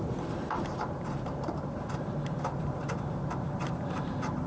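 Small clicks and ticks of a plastic sleeper cab airbag being turned by hand onto its threaded stud, with one sharper click a little under a second in. A steady low hum runs underneath.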